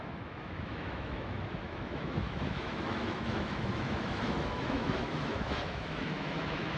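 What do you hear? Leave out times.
Jet airliners on landing approach passing low overhead, giving a steady, broad jet roar.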